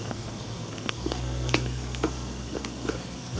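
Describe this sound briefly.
Puppy gnawing and chewing on a small toy, a scatter of small clicks and crunches, with a low rumble coming and going.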